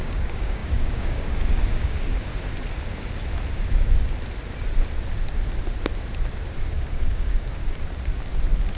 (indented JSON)
{
  "title": "Ave, Linden, Randburg, South Africa - Highveld Thunderstorm",
  "date": "2020-04-14 16:36:00",
  "description": "Garden at home. EM172 capsules on small polycarbonate disc with wind protection to a SD702 recorder. Mounted on a tripod about 1200mm above ground level.",
  "latitude": "-26.14",
  "longitude": "28.00",
  "altitude": "1624",
  "timezone": "Africa/Johannesburg"
}